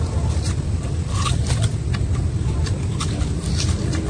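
Sugarcane being bitten and stripped with the teeth: scattered short crunches and cracks of the rind and fibres tearing, over a low steady rumble.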